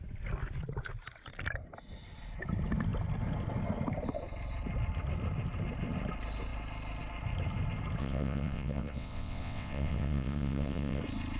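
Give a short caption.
Underwater sound heard through a camera housing.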